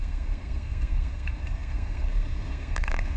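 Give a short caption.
Wind buffeting the microphone of a camera on a moving motorcycle, a steady deep rumble mixed with road and engine noise, broken by frequent short sharp knocks and rattles.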